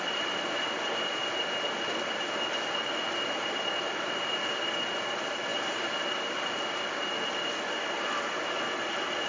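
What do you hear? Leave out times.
Film slitting-rewinding machine running steadily: a dense mechanical rush and hum with a thin whine.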